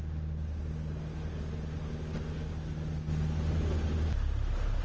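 Motorboat engine running steadily under way, with water rushing along the hull and wind on the microphone. About four seconds in, the hum turns to a deeper, rougher rumble.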